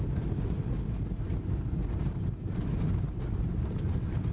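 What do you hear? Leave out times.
Steady low rumble of a car driving on an unpaved dirt road, heard from inside the cabin: engine and tyres on the rough surface.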